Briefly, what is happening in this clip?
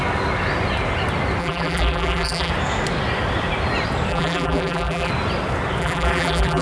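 Outdoor ambience.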